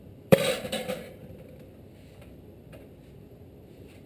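A metal part set down on the workbench: one sharp knock about two-thirds of half a second in, with a brief ringing clatter after it. Then only a few faint ticks as a shop rag wipes the engine's valve seat.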